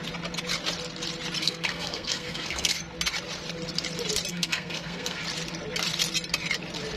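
Clams in their shells being stirred with a spatula in a metal pan of broth: a quick, irregular clicking and clinking of shells against each other and the pan, getting busier about halfway through.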